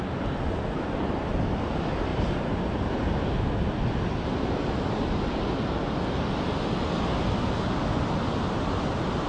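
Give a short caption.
Steady rushing noise of wind buffeting the microphone mixed with ocean surf.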